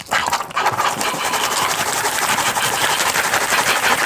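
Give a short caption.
A pen scribbling fast on loose-leaf lined paper close to the microphone: a dense scratching in rapid back-and-forth strokes.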